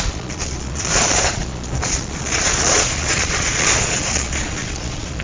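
Plastic wrap crinkling and rustling as it is peeled off a disc of chilled pie dough: soft, irregular crackling, with one sharp tick near the end.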